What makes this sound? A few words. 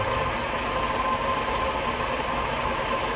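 bandsaw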